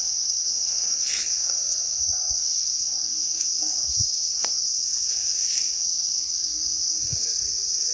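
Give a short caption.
A steady, high-pitched chorus of crickets chirring without a break.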